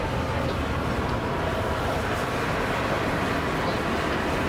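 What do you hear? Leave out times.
Steady, even roar of a gas wok burner, with meat boiling in the wok on it.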